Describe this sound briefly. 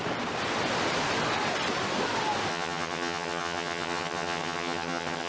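Creek water pouring over a small rocky waterfall: a steady rushing splash.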